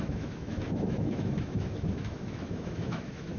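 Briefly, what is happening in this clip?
Thunder rumbling low and rolling, with rain falling.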